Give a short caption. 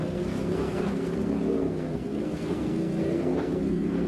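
Offshore V-bottom race boat running at full speed.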